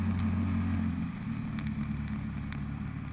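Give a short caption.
Can-Am Maverick side-by-side's Rotax V-twin engine running under way, its pitch rising and falling with the throttle.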